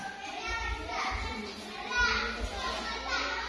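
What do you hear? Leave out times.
Children's voices chattering in a classroom, several talking at once.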